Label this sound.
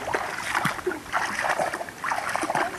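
water splashing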